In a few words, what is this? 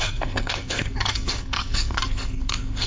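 scissors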